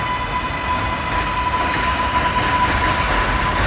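New York City subway train on a steel elevated structure: a low rumble with a steady high whine that stops shortly before the end.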